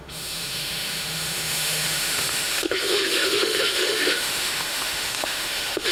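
Dark sauce poured into a hot steel wok, hissing and sizzling as it hits the bare metal, then stirred and scraped around with a long metal ladle. The ladle clacks sharply against the wok twice, about two and a half and five and a half seconds in.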